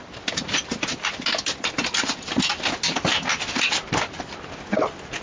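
A sheet of paper, a rough-cut paper template, rustling and crackling as it is handled. There is a rapid, irregular run of crinkles for a few seconds from about half a second in, then a few softer ones near the end.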